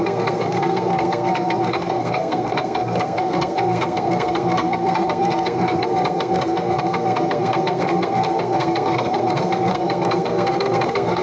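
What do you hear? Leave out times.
Small electric domestic sewing machine stitching a seam in gray knit fabric, a steady fast run of needle strokes.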